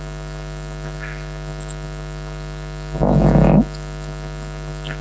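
Steady electrical mains hum in the sound system, with one short muffled sound lasting about half a second, a little past the middle.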